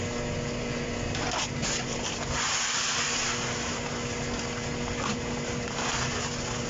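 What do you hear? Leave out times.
Hands scraping and rustling through loose, gritty potting soil in a plastic tub.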